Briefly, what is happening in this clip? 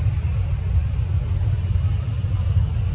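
A steady high-pitched insect drone, unbroken throughout, over a constant low rumble.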